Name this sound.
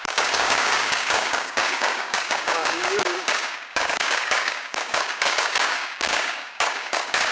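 firecracker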